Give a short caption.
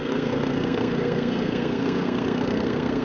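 Motorcycle engine running steadily under way, heard from on the bike.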